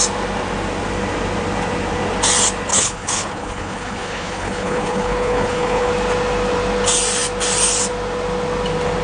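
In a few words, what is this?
spray can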